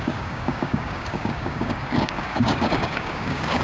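Soft, irregular low knocks, roughly one or two a second, against a faint background hiss.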